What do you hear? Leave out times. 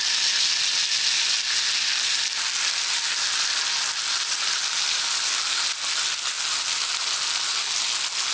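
Beef striploin steak searing over high heat in a cast-iron pan, fat and juices sizzling in a steady, even hiss with fine scattered spitting.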